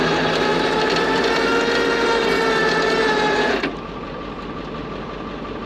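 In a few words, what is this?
winch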